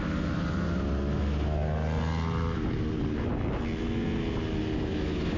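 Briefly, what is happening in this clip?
Motorcycle engine running while under way, its pitch rising and falling smoothly with the throttle.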